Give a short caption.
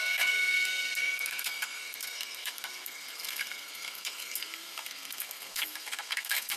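Scattered sharp metallic clicks and clinks of a screwdriver working small screws loose from a trim piece on the underside of a car bonnet.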